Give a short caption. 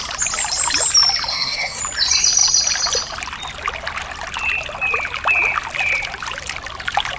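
A bird singing in bouts of rapid, high trilled phrases, over a steady hiss full of faint clicks.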